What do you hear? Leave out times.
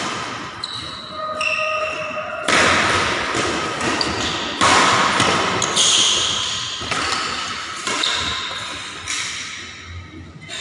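Badminton rally.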